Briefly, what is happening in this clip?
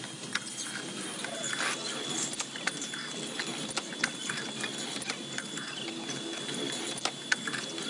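Workshop machinery running: a continuous clatter of rapid clicks and rattles over a thin, steady high whine, from a seaming machine rolling the lid onto a spin-on oil filter can.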